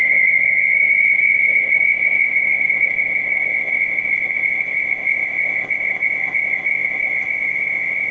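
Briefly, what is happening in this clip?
A steady high-pitched tone over a faint hiss.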